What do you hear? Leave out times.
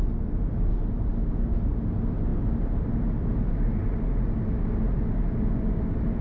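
Vehicle driving: a steady engine rumble with road noise.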